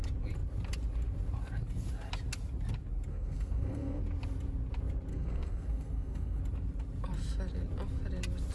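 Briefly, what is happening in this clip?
A Toyota sedan's engine and road noise heard from inside the cabin while driving slowly: a steady low rumble with a constant hum.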